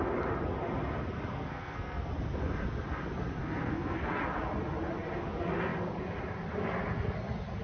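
Steady low rumble of a Blue Angels F/A-18 Super Hornet's jet engines as the solo jet approaches low and fast over the water on a sneak pass.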